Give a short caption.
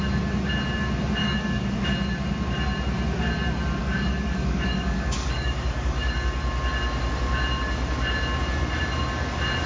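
GE P42DC diesel locomotive's V16 engine running loud and steady as the locomotive moves slowly up the track.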